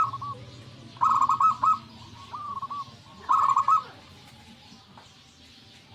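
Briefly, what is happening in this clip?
Zebra dove (perkutut) singing.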